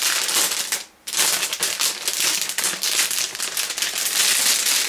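Metallised anti-static bag crinkling and crackling as it is handled and opened, with a short pause about a second in.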